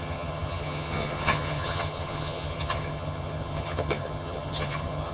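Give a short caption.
Sheets of patterned scrap paper being picked up and shuffled by hand.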